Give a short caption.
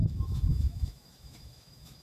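Insects in the rice field keep up a steady high-pitched drone.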